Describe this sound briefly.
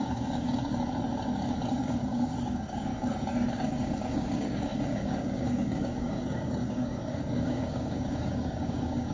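Nostalgia Pro Street Chevrolet Camaro drag car's engine running steadily at idle, a low, slightly uneven rumble.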